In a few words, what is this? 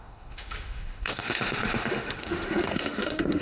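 shotgun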